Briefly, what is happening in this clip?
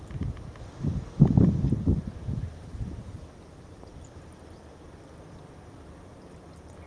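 Pond water pouring from a bucket into a stacked mesh sieve, a steady pour onto standing water.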